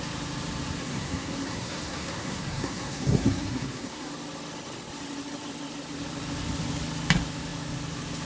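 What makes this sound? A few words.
spray can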